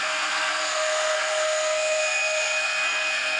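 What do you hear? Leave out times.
A 0.75 kW CNC router spindle whines steadily at a high pitch while a 2 mm end mill cuts aluminium angle.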